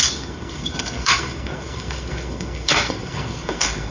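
Kittens' paws and claws scrabbling and tapping on a wooden desk and bookshelf as they climb about: a handful of short, sharp scratches and taps, about one a second.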